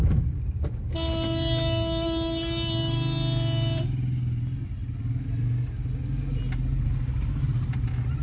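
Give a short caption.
Busy street traffic heard from inside a slowly moving car: a steady low rumble of engines and road noise.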